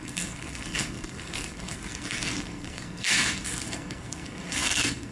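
Thin clear plastic bag crinkling and rustling as it is pulled open by hand, in scattered bursts, with a sharp crackle about three seconds in and another swell of crinkling near the end.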